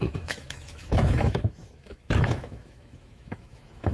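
Framed record plaques thrown down onto a pile of other plaques: two loud thuds with a clatter, about a second apart, and lighter knocks and clicks around them.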